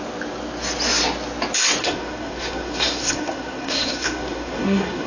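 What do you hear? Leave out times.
Close-up mouth sounds of brushing and tasting toothpaste: toothbrush bristles scrubbing at the teeth and lips and wet smacks, in short separate crisp strokes with a couple of sharp clicks.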